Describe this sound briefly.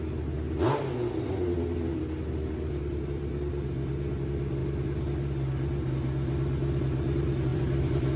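Suzuki inline-four motorcycle engine running at a steady, fast idle through an aftermarket silencer.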